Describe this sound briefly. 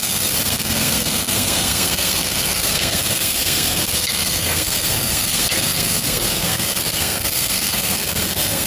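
Bean sprouts sizzling steadily in hot oil on a heavy iron pan, with scattered sharp clicks and scrapes of a metal spatula stirring them.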